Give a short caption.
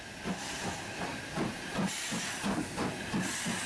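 BR Standard class 4MT 2-6-4 tank locomotive No. 80072 and its coaches running into the platform with a fast rhythmic clatter.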